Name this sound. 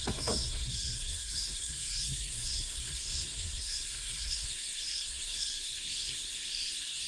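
insects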